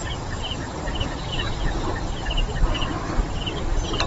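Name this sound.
chirping animal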